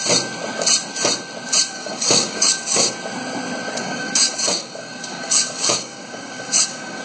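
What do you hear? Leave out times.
Eggbot egg-drawing plotter running as it draws on an egg with a pen: a faint steady motor whine.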